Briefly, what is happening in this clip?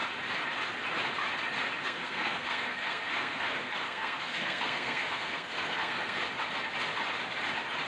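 A shuttle power loom converted to a rapier loom, running and weaving plain cloth: a loud, steady, fast mechanical clatter of knocks that never lets up.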